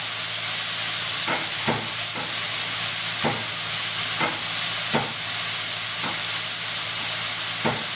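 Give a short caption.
Ground pork, diced carrot and baby corn frying in a nonstick wok.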